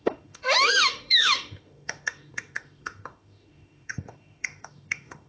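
Indian ringneck parakeet giving two short, wavering high-pitched calls about half a second in. A string of quick, sharp clicks follows, about three or four a second, and stops shortly before the end.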